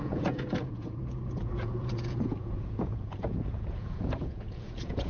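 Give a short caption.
Small boat on open water.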